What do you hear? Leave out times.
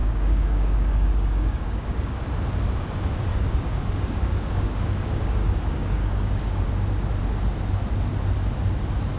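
Escalator running: a steady low mechanical rumble heard from on the moving steps.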